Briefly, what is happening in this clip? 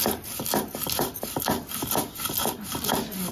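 Stone roller knocking and grinding on a flat stone grinding slab (shil-nora), crushing fried pumpkin seeds.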